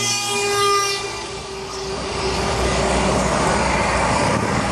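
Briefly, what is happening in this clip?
Trucks in a convoy sounding air horns as they pass below.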